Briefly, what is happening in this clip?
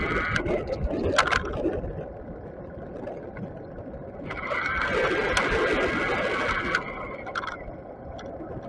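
Bafang BBS mid-drive electric bike ridden along a street.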